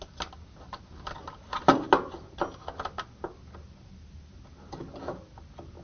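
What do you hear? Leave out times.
Light plastic clicks and handling rattles as a white wire-harness plug is pushed into a washer motor control board's plastic housing.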